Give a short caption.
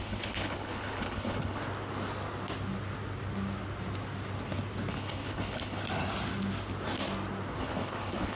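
A cardboard shipping box being handled and its packing tape cut with a box cutter. Scattered scrapes and clicks.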